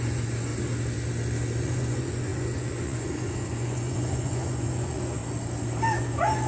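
A steady low mechanical hum throughout, and near the end a domestic tabby cat meows.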